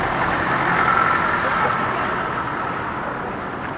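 Police car driving past close by, its engine and tyre noise swelling to a peak about a second in and then fading away.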